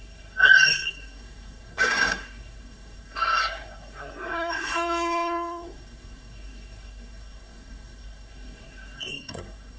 Mladinska, Maribor, Slovenia - late night creaky lullaby for cricket/7
cricket outside, exercising creaking with wooden doors inside